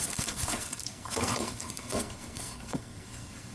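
Handling noise from the camera being moved and set down by the stove: a run of irregular knocks and clunks with rustling and crackle between them, the loudest knock a little under one and a half seconds in.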